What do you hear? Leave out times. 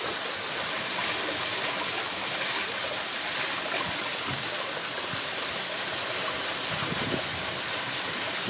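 Steady rushing of a stream and waterfall, water pouring over rocks.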